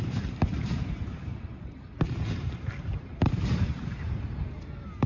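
Aerial fireworks going off: five sharp bangs at uneven intervals, with a low rumble carrying on between them.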